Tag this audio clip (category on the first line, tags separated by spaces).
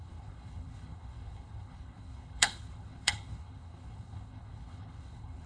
Sound effects > Objects / House appliances
home household lamp switch